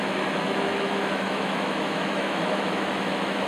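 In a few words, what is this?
train horn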